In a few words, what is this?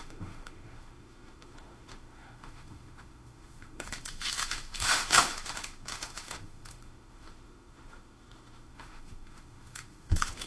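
card pack wrapper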